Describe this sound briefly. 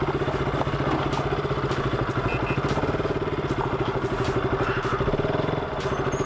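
KTM RC motorcycle's single-cylinder engine running steadily at low revs while riding slowly down a rocky dirt trail, with light knocks and rattles from the bumps.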